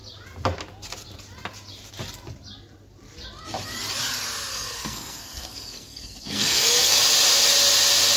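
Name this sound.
power tool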